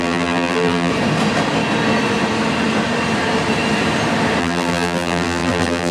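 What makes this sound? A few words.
freight train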